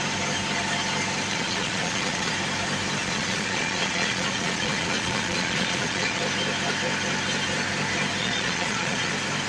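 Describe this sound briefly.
Soap plodder machine running steadily as it extrudes a bar of soap: its electric motor drives the screw through belts and a gearbox, giving an even mechanical hum with a thin high tone over it.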